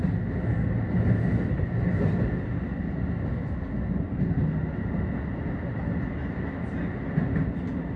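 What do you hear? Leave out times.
Keio 8000 series electric commuter train running at speed, heard from inside the front car: a steady running rumble with a constant faint whine, and wheels clicking over rail joints.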